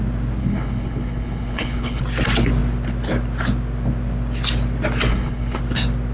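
Tarot cards being handled: top cards lifted off their decks and new cards laid down, a series of short card slaps and slides. The busiest cluster comes about one and a half seconds in, then two more groups of slaps follow.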